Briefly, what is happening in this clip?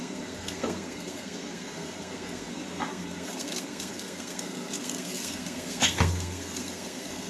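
Small oiled eggplants being set one by one on a wire mesh over a lit gas burner: light knocks and clicks against the metal.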